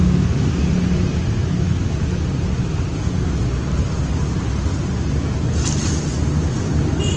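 Steady rushing outdoor background noise with a low hum beneath it, and a brief high chirp near the end.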